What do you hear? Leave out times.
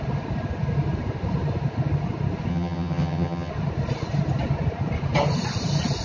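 Steady low drone of a ship's machinery, heard in the galley.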